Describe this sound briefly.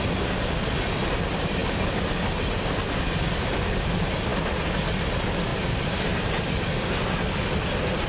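Empty covered hopper cars of a freight train rolling past, a steady rumble of steel wheels on the rails.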